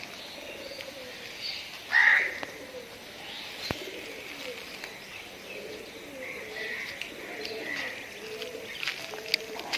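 Birds calling: doves cooing low and repeatedly, with faint chirps of small birds and one louder call about two seconds in.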